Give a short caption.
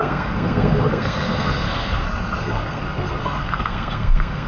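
Muffled underwater ambience heard through a camera housing at depth.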